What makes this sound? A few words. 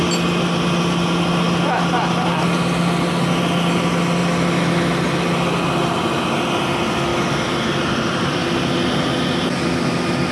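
excavator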